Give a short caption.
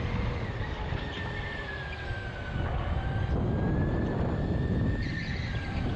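Electric go-kart motor whining at a high steady pitch that drops and climbs back several times as the kart slows and speeds up again, over a loud, steady rushing noise.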